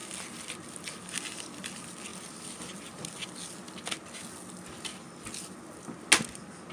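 Sukiyaki pot heating on a gas stove, giving scattered light crackles and ticks over a steady low hum, with one sharp click about two-thirds of the way through.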